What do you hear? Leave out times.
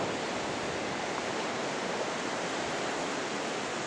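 Steady wash of ocean surf breaking on the shore, an even rushing noise with no distinct events.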